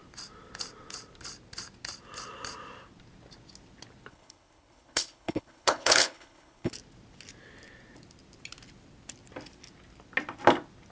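Mad Doctor plastic toy tire on a figure's shoulder being spun by hand: a quick run of small plastic clicks and ticks with a faint whir, then scattered clicks of handling, with two louder clicks a little past the middle.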